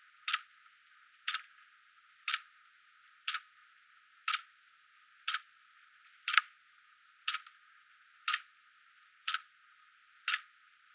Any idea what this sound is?
Ticking Clock
tic-tac, tick-tock, clockwork, tac, wall-clock, clock, tick, ticking, ambience, time